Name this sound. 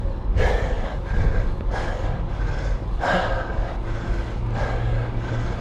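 breathing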